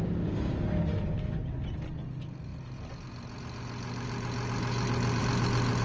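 Feller buncher's diesel engine running. The level dips about three seconds in, then rises again to a steady, even hum.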